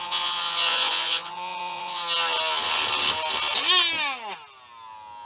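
Dremel rotary tool with a cut-off wheel running at high speed, a whining motor with rough grinding as it cuts down a plastic screw post of a computer case. Near the end its whine drops in pitch and it runs more quietly.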